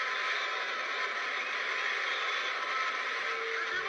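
Steady, even background noise with no speech in it, strongest in the middle and upper range and without pitch or rhythm.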